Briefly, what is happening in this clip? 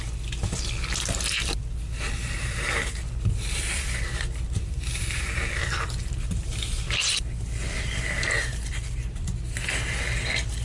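Wet floral foam being crumbled and squeezed by hand: a continuous run of small irregular crackles and squishing with dripping water, broken by a few louder sharp snaps.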